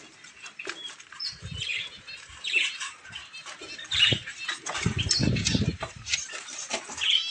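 Diamond doves flapping and fluttering in the hand and against a small wire cage as they are put in, with a longer flurry of wingbeats about five seconds in. Light rattles of the wire cage and short high bird chirps are heard between the flaps.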